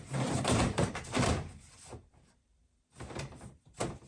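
Plastic water tanks knocked and shuffled into the cabinet of a portable shampoo bowl: a run of bumps and scrapes for about two seconds, then two more knocks near the end.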